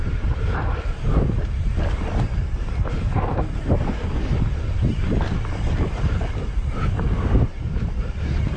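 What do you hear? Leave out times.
Mountain bike ridden down a rough trail: steady wind rush over the on-bike microphone, with many quick knocks and rattles from the bike going over bumps.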